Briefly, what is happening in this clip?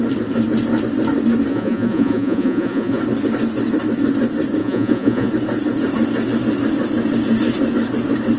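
Model railway trains, steam-outline locomotives hauling hopper wagons, running around the track: a steady mechanical whir with rapid fine clicking of the wheels on the rails.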